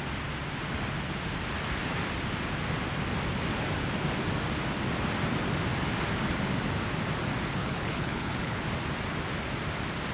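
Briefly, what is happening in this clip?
Ocean surf breaking and washing, a steady rushing noise.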